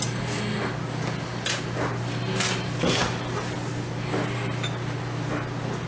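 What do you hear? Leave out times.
A small bowl, a jar and utensils clinking and knocking on a glass cooktop as curing salt is measured out.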